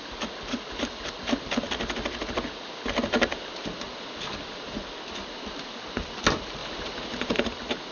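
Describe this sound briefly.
A Marttiini sheath knife shaving and scraping dry wood into kindling shavings on a metal table: a run of irregular short scrapes and clicks.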